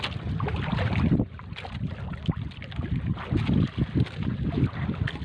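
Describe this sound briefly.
Water splashing and dripping off a triple fishing net as it is hauled by hand over the side of a boat, with short irregular splashes and slaps. Wind buffets the microphone with a gusty low rumble.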